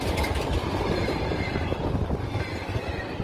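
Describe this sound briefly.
Freight train wagons rolling past at speed: a steady rumble with wheels clattering over the rail joints in a repeating rhythm.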